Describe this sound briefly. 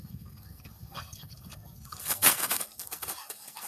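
Small waves lapping and trickling with light dripping, over a low wind rumble that comes and goes.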